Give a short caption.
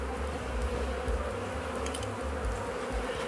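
A dense crowd of honeybees buzzing around an open hive, a steady drone, with a low rumble underneath.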